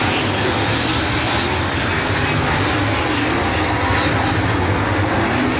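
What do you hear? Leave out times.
A field of dirt late model race cars with V8 engines racing around a dirt oval, their engines making a loud, steady, continuous noise with no let-up.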